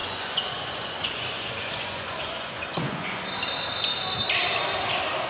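Basketball play on a gym court: a ball bouncing irregularly and sneakers squeaking, the longest squeak starting about three and a half seconds in, over background crowd voices.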